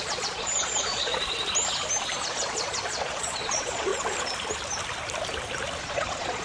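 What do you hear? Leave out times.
A shallow stream trickling and splashing over rocks, a steady rush of water, with small birds chirping and trilling now and then above it.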